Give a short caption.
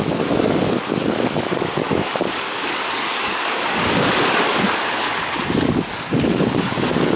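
Small sea waves lapping and washing up the beach, with wind buffeting the microphone.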